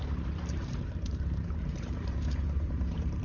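A low, steady rumble, with a few faint clicks as the fishing lures are handled.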